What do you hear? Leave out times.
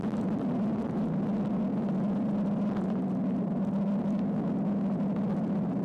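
Wind rushing over the microphone and tyre roar on asphalt during a fast downhill bicycle ride: a loud, steady rushing with a low hum underneath.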